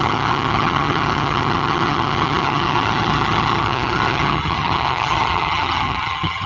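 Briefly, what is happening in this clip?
New Holland Ghazi 65 hp tractor's diesel engine running steadily while it drags a rear blade through loose soil.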